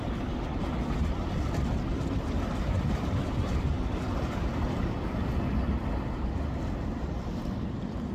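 Wind buffeting the microphone over the steady rush of the flood-swollen River Thames.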